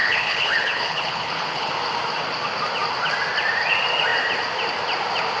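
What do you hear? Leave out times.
Forest ambience: a steady insect drone with a constant high buzz.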